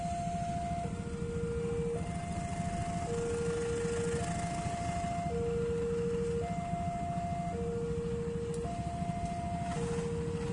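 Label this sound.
crossing alarm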